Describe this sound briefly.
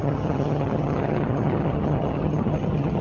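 Keeway K-Light 202 motorcycle's V-twin engine running steadily while riding in traffic, with wind rushing over the microphone.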